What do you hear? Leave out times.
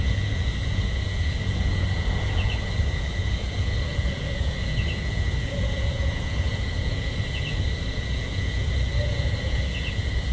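Outdoor ambience.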